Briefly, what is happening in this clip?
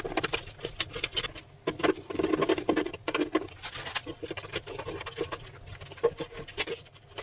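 Hands fiddling with a small plastic wall lamp and its cables: a constant run of small clicks, scrapes and rustles of plastic and wire.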